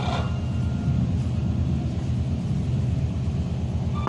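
Flour being sifted through a hand-held metal mesh sieve over a glass mixing bowl, with one sharp ringing clink of the sieve knocking against the glass about four seconds in, over a steady low hum.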